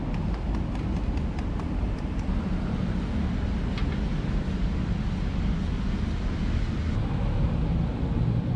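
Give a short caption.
Road traffic running steadily beside a fruit cart.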